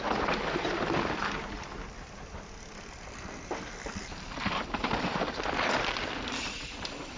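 Mountain bike ridden fast down a dry dirt trail: tyres crunching over loose dirt and pine needles, with clicks and rattles from the bike. It is loudest about half a second in and again about five and a half seconds in.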